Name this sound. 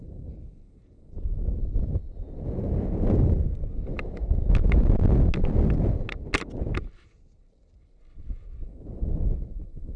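wind noise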